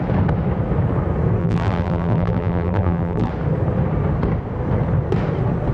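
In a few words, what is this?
fireworks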